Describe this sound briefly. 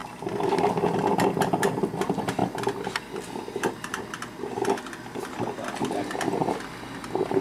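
Black & Decker TCM411 thermal carafe drip coffee maker brewing: an uneven run of gurgling and sputtering as the heater pushes hot water up to the brew basket.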